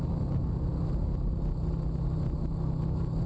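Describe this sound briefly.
Honda ATV's single-cylinder four-stroke engine running at a steady speed while riding over a rough dirt trail, a constant low rumble with no revving.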